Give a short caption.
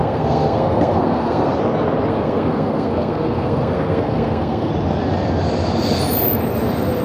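Steady city street noise of passing traffic.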